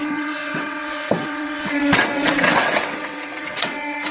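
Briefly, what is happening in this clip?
Log splitter's motor running with a steady hum while the ram pushes a log onto the wedge.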